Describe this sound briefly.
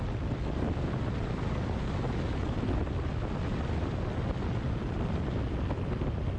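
Wind rushing over the microphone of a moving vehicle, mixed with road noise: a steady, loud, low rumble that stays even throughout.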